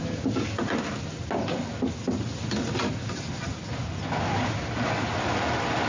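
A handful of sharp clicks and snaps as the cable connectors and the flat TV's main control board are worked loose, then a scraping rustle at about the fifth to sixth second as the board is slid out of its metal chassis bracket.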